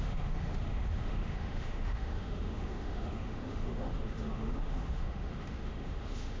Bahnhofstraße, Eisenach, Germany - Eisenach ambience - inside and outside train station
Reverberant interior space, vehicle and people.
Recording gear: LOM MikroUsi Pro, Zoom F4 field recorder.
Thüringen, Deutschland, July 2020